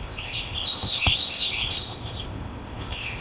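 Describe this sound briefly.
Songbirds singing in the treetops, faint.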